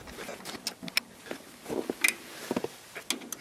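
Open-end wrench clicking and ticking against a starter-motor mounting bolt as it is turned and tightened by hand: a string of irregular sharp metallic clicks, a few per second.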